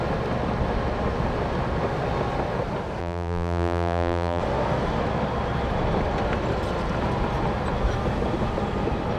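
Shantui DH17 crawler bulldozer pushing dirt: its diesel engine working steadily under load, with the clatter of its steel tracks.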